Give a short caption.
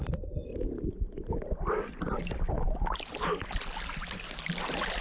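Water splashing and sloshing close to the microphone, with a heavy low rumble and scattered knocks, as swimmers move through the lake.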